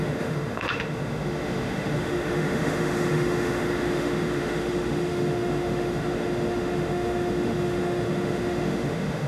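Coal forge's air blower running with a steady hum, feeding the fire while the iron heats to forging temperature. A couple of light metal clinks about half a second in.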